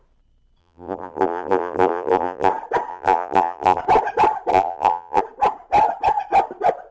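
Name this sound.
wood knocking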